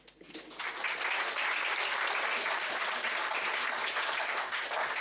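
Audience applauding with many hands. It builds up over the first second, then carries on steadily.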